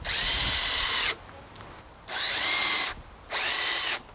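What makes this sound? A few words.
cordless drill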